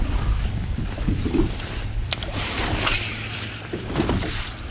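Wind buffeting the microphone and water lapping at a bass boat's hull, under a steady low hum that fades out about three seconds in.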